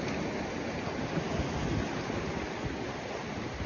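Ocean surf washing and breaking against a rock shelf in a steady rush, with wind buffeting the microphone.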